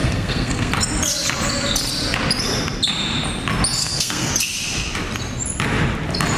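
Live basketball game sound in a gymnasium: the ball bouncing on the hardwood floor in repeated sharp knocks, sneakers squeaking and players' voices, all echoing in the large hall.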